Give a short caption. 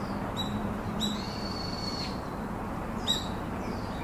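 A bird calling.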